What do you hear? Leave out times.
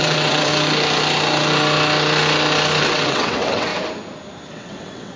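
Petrol-engined track drill boring into a wooden rail timber, its small engine running at high revs.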